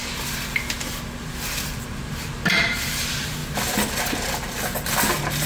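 Light metallic clinks and clacks from brake pads and their hardware being handled, with one sharper clack about two and a half seconds in, over a faint steady low hum.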